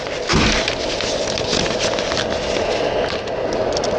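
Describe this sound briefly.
Handling noise on a body-worn camera's microphone.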